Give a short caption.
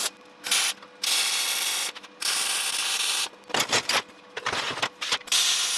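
Arc welding on a steel frame.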